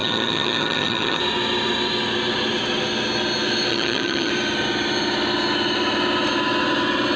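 Lionel three-rail CSX diesel model locomotive and its train running along the track with a steady mechanical hum and rumble, growing slightly louder near the end as the locomotive comes close.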